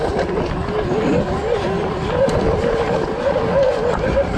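Specialized Turbo Levo electric mountain bike riding down a dirt forest trail: a steady low rumble from the tyres and frame, a wavering whine that rises and falls, and a few sharp knocks as the bike goes over bumps.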